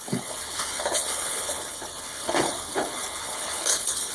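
Several light clicks and taps, spaced irregularly, as small hand tools and quarter-inch jack plug parts are picked up and handled on a workbench.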